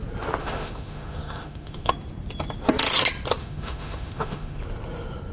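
Diana 48 side-lever spring air rifle being cocked: a few metallic clicks, then one loud rasping stroke of the side lever about three seconds in. Near the end come small clinking rattles of pellets in a metal tin as one is picked out.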